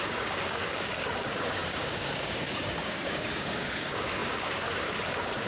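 Small mountain stream running over rocks: a steady rush and splash of water.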